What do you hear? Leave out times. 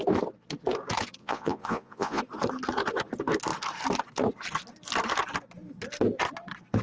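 A cardboard trading-card box being opened and handled, with its foil-wrapped packs taken out: irregular clicks, scrapes and rustles of cardboard and foil.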